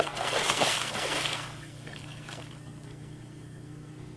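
Water splashing for about two seconds as a hooked pike is landed, then fading, over a steady low hum.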